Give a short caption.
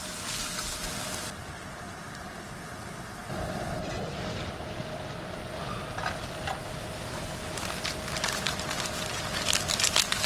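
Sliced ham sausage sizzling and spitting in a wok over a small wood-burning camp stove, with frequent crackling pops and a steady hum underneath.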